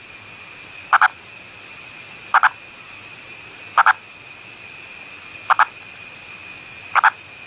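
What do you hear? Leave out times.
Indian purple frog calling.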